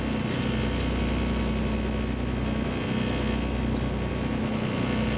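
Twin piston engines of a Rockwell Aero Commander 500S running at taxi power, heard inside the cockpit as a steady low drone.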